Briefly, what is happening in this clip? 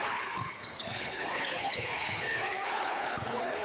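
Basketball game sounds in a gym: a basketball bouncing on the hardwood court amid a steady hubbub of crowd and player voices and shouts, echoing in the large hall.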